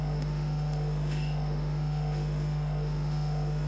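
Steady electrical mains hum, low and constant with many evenly spaced overtones, with a few faint clicks.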